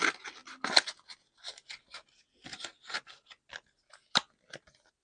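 Paper rustling and crinkling as rolled banknotes are pushed into a small red paper envelope and its flap is folded shut: a string of short, sharp crackles, loudest about half a second in and again near the end.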